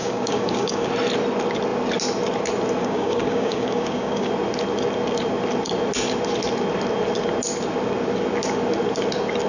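Small metallic clicks and scrapes of a Peterson bypass tool being worked into an old brass American Lock padlock against its latch spring, a few sharp clicks scattered among quieter fiddling over a steady faint hum.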